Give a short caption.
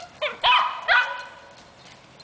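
Maltese dog yelping excitedly in play as it chases another dog.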